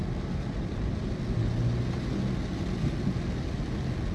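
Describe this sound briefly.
Car driving on a rain-wet road, heard from inside the cabin: a steady low rumble of tyres and engine.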